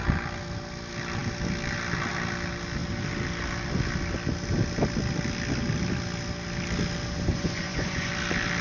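Mikado Logo 800 Xxtreme electric radio-controlled helicopter in flight: a steady whir of the rotor blades with the motor's whine, growing a little louder near the end as it comes closer.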